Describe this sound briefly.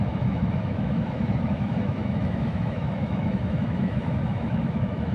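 BLCA container flat wagons of a freight train rolling past, a steady rumble of steel wheels on the rails.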